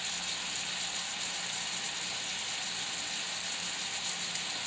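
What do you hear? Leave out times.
Strips of beef pepper steak frying in oil in a skillet: a steady sizzling hiss with a few scattered small pops.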